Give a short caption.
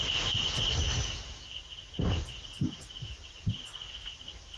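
Crickets chirping at night: a steady pulsing trill with short quick chirps over it and scattered knocks.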